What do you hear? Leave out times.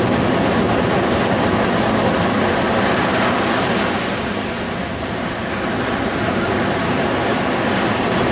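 Surf washing up a sandy beach.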